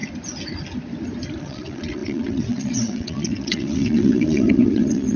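A low engine-like rumble that grows louder about three and a half to four and a half seconds in, with short, thin, high bird chirps sliding down in pitch several times over it.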